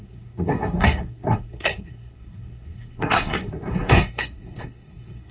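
Hand-operated tabletop snap press being worked twice to set a spring snap through vinyl. Each stroke is a short clatter of the mechanism ending in a sharp metal clack, one about half a second in and the second about three seconds later.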